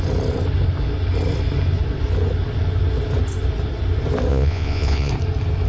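Domestic cat purring steadily while its head is stroked: a low rumble that swells with each breath, about once a second.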